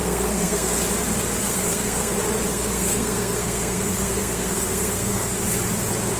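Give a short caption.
Honey bee swarm buzzing in a steady, dense hum as the bees march into a new hive box.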